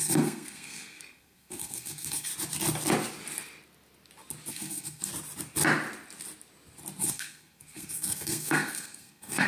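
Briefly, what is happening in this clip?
Large chef's knife sawing down through a whole pineapple's tough rind, strip after strip: a rasping, scraping cut on each stroke, several of them ending in a sharp knock, about seven in all.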